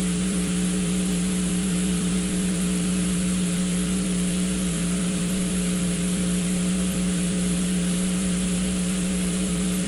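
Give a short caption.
Steady electrical mains hum, a low tone with a few fainter higher tones over it, with a faint hiss.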